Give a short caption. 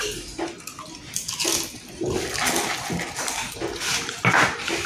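Children eating and drinking at a kitchen counter: hands rummaging in plastic popcorn bowls, sips from juice glasses, and small irregular knocks.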